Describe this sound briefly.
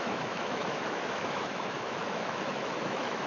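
Small forest stream rushing over rocks and mossy logs in little cascades: a steady, unbroken rush of water.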